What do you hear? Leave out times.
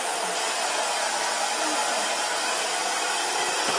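Hand-held hair dryer blowing steadily, with a faint steady whine.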